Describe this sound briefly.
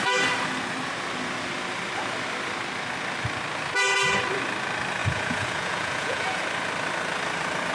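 Car horn toots.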